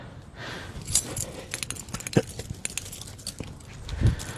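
Light metallic clicking and jingling, like small metal objects shaken together, as a person gets up, with a dull thump about four seconds in.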